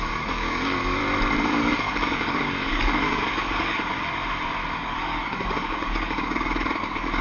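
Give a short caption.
Kawasaki KX500 two-stroke dirt bike engine running under load, heard from the rider's helmet camera.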